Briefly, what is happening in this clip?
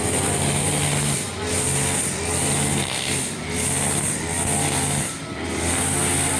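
Husqvarna 542RBS backpack brush cutter's two-stroke engine running with its nylon trimmer line cutting short grass.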